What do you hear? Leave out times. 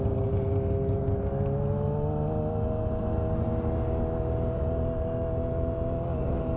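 Motorcycle engine at road speed.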